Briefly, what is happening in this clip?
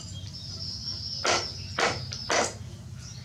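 Kitchen knife knocking on a wooden log chopping block as raw pork is cut.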